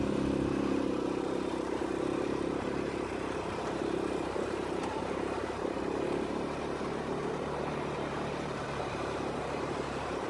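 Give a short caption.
CFMOTO ATV engine running under way over a rough dirt track, heard from the rider's seat.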